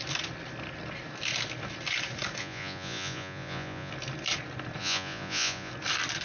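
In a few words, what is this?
scissors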